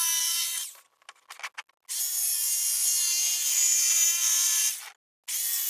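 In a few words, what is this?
jigsaw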